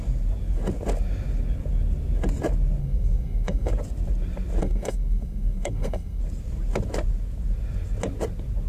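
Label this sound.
push button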